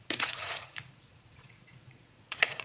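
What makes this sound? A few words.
rustling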